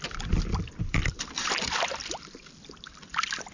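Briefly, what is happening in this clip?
A hooked fish thrashing at the surface beside a boat as it is played in on rod and line, making irregular splashes and sloshing water with short knocks.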